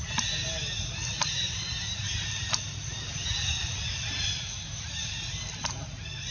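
Outdoor ambience: a steady low rumble under a dense, high-pitched chirping chorus, with several sharp clicks scattered through it.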